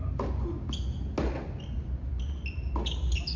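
Tennis ball being struck by rackets and bouncing on a hard court during a doubles rally: a few sharp pops, the loudest about a second in.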